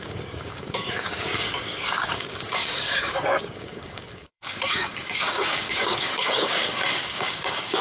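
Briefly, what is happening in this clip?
A metal spatula scrapes and stirs egg in a metal kadai while the egg sizzles in the hot oil. The sound comes in short stretches that cut off abruptly several times.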